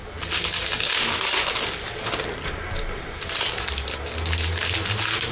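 Foil packs of 2016 Donruss Optic football cards crinkling as they are handled and opened, with a few louder crackles at about half a second in, a second in, and near three and a half seconds in.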